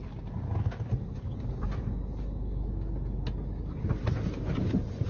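Car cabin noise while driving slowly: a steady low engine and road rumble with a few light knocks, cutting off abruptly near the end.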